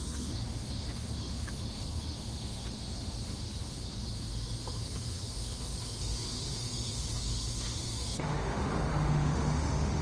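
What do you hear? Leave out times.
Steady outdoor road ambience: a continuous hum of passing traffic.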